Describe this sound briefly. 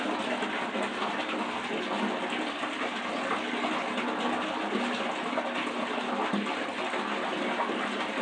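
Bathtub faucet running steadily, water pouring into a filling tub.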